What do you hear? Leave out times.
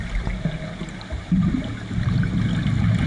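Scuba diver breathing through a regulator underwater, heard through a GoPro's waterproof housing.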